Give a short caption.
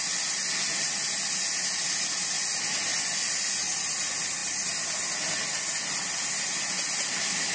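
Large sawmill band saw running steadily as planks are fed through its blade and ripped lengthwise, a continuous loud hissing mechanical noise.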